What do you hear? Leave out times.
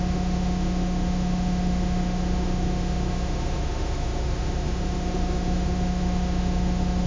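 Steady electrical hum with a layer of hiss: the background noise of a silent film transfer.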